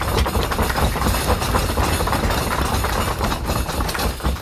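Small audience applauding: dense, even clapping from a group of people around a table.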